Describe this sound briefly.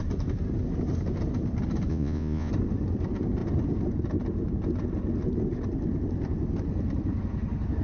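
Kawasaki KVF 750 Brute Force ATV's V-twin engine pulling through mud, revving up and down over knocks and rattles from the rough track.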